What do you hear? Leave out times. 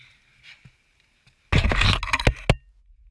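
Handheld GoPro and its pole knocking and scraping against the boulder as the climber scrambles up, over a steady low rumble of handling and wind on the microphone.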